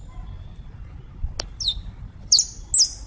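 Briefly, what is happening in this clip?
Saffron finch (Sicalis flaveola) singing: phrases of rapid, short, high-pitched chirping notes separated by brief pauses.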